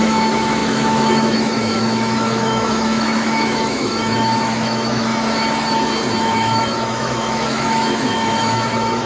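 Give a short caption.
Sanitaire commercial upright vacuum running with a steady motor hum as it is pushed back and forth over frieze carpet.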